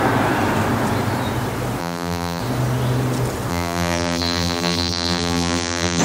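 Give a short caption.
Garden ambience.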